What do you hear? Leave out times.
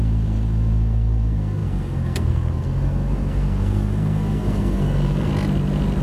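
The engine of the VW Golf II with its turbocharged 1.8 four-cylinder, running at low revs while driving, heard from inside the cabin.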